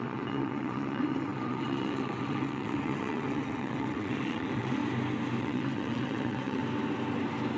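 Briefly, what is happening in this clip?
Union Pacific diesel freight locomotives running past with a steady engine drone as their intermodal train rolls along the rails.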